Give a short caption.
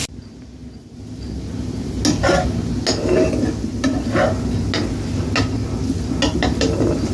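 Onions frying in oil.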